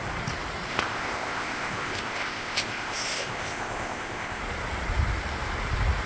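Small fountain jets splashing steadily into a garden pond. A couple of light clicks come in the first few seconds, and wind buffets the microphone with low rumbles from about five seconds in.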